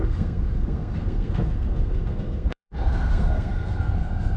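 Cabin sound of the Saphir Odoriko, a JR East E261-series electric express train, running: a steady low rumble of wheels on the rails. It cuts off abruptly about three seconds in and resumes with a steady whine over the rumble.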